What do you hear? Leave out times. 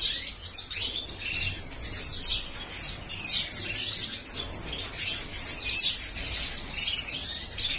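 Many small caged birds chirping and calling together in an aviary, short high chirps overlapping without a break.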